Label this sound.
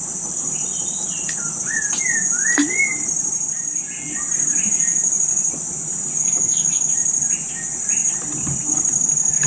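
insects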